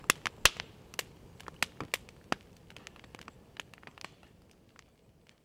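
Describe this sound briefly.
Campfire crackling faintly.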